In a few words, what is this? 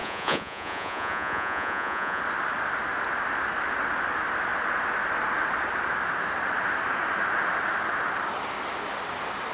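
electric motor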